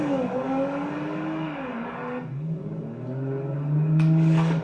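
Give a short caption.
Audi RS5's 2.9-litre twin-turbo V6 accelerating at full throttle. Its pitch climbs through each gear and drops back at each upshift, and the last gear pulls in one long steady rise.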